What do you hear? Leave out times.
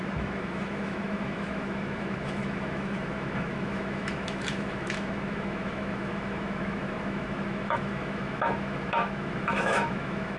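Steady low hum from a kitchen appliance, with quiet food handling as a burrito is assembled on a tortilla.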